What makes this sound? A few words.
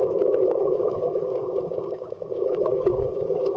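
underwater ambience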